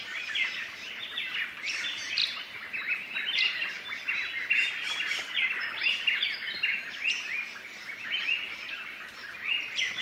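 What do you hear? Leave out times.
Many birds chirping and calling at once in a dense chorus.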